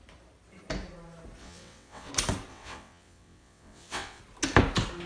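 Several knocks and bumps in a small room, the loudest cluster near the end.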